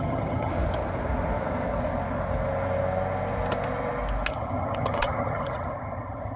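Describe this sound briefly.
Steady low vehicle rumble, with a few short sharp clicks.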